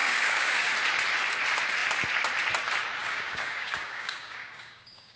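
Audience applause in a large hall: dense clapping that dies away over the last couple of seconds, with a few last single claps near the end.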